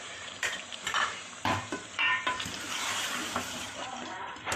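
Fried chicken pieces sizzling in an aluminium pot as a yogurt and spice paste is stirred in, with the ladle knocking and scraping against the pot several times. The sizzle swells to a steady hiss around the middle.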